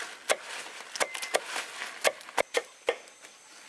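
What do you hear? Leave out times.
Machete chopping a bundle of taro stems on a wooden log block.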